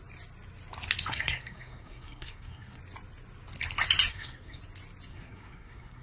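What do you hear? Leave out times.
Water splashing and dripping in a stainless steel bowl as a duck dabbles its bill in it, with a cat lapping from the same bowl. Light drips run throughout.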